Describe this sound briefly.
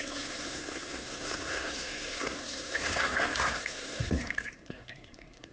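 A kitchen tap runs into a sink while chard leaves are rinsed under it, with a few louder splashes.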